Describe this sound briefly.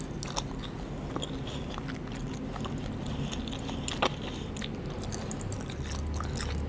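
Close-miked chewing of a pink gummy candy strip, with many short mouth clicks scattered irregularly.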